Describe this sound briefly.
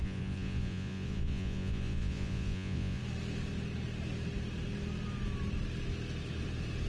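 Passenger boat's engine running steadily under way, a constant low drone with an even rush of noise over it.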